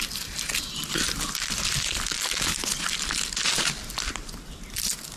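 Light, irregular crunching and rustling of dry, stony soil and grass under hands and sandalled feet, with a denser patch of crackles in the middle.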